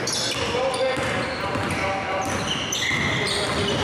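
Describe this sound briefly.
Players and people in the gym calling out and talking over one another, with a basketball bouncing on the hardwood court.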